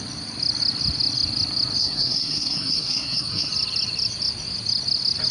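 Insects chirping in a steady, evenly pulsing high-pitched chorus, with a fainter, faster trill joining for about a second near the middle.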